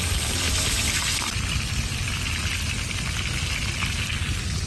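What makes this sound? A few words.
frying fish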